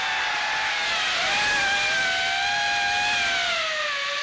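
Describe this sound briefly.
Four Sunnysky X2204S brushless motors on a 5-inch racing quadcopter spinning HQ 5x4x3 three-blade props, whining in several pitches that rise and fall together with the throttle, with rushing air under the loud passages.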